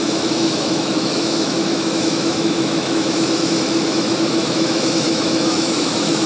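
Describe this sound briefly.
Steady jet aircraft noise on an airport apron.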